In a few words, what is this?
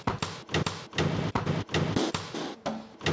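books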